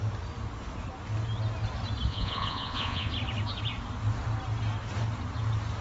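A small bird sings a quick twittering phrase from about one to three and a half seconds in, over a low, uneven rumble.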